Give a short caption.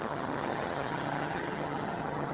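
A car drives past.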